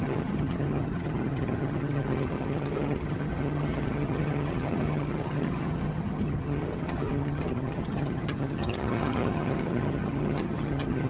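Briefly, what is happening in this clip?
MTZ-82 tractor's four-cylinder diesel engine running under way, heard from inside the cab, its pitch rising and falling with the throttle.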